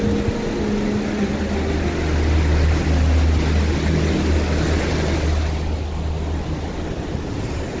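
Small waves washing up onto a sandy beach, a steady hiss of surf, with a deep rumble from about a second in to about eight. The surf hiss thins about five seconds in.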